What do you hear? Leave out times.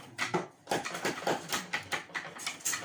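Hand tool scraping and scratching at the top of a wall in quick, irregular strokes with light knocks, in a small, hard-walled room.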